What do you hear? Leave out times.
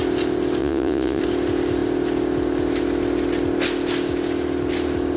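A steady mechanical drone runs throughout.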